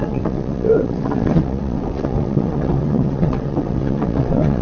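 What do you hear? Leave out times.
Vehicle jolting along a rough dirt track, heard from inside: scattered knocks, rattles and short squeaks from the body.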